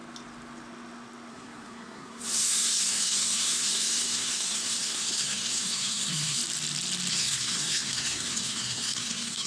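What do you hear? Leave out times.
Freshly cooked fettuccine going into hot melted butter in a stainless steel frying pan.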